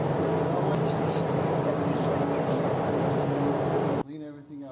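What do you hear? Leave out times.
Paint spray booth's main exhaust fan running.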